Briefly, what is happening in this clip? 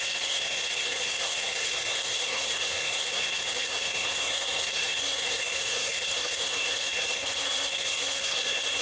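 A Rottler F90Y CNC machining center's end mill milling the cast-iron fire deck of a Caterpillar 3500 engine block.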